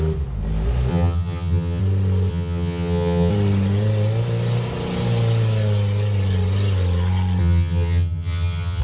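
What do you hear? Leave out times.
Off-road 4x4 engines revving as the vehicles climb a muddy slope, the engine note repeatedly rising and falling.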